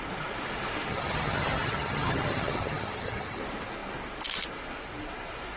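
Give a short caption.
Sea waves washing on the shore under a steady wash of wind.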